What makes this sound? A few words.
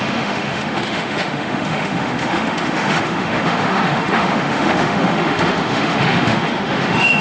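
tram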